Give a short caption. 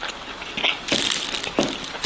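Close-miked mukbang eating: a man chewing and biting sauce-soaked bread and steak, with a steady stream of short wet mouth clicks and smacks.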